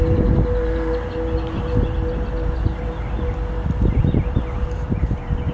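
Gusting wind buffeting the microphone. A steady two-pitch drone runs underneath; the lower pitch drops out about four seconds in and the upper one near the end.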